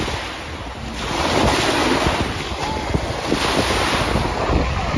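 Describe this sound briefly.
Small waves of Lake Nicaragua breaking and washing up on a dark-sand beach, with wind buffeting the microphone.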